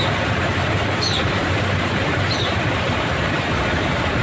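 Steady low rumble of distant city traffic, with a short, high, falling chirp, like a small bird's call, repeated a few times about a second and a bit apart.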